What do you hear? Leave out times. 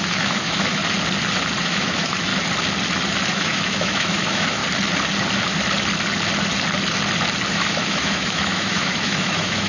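Meltwater running in a steady, unbroken rush, with a steady low hum beneath it.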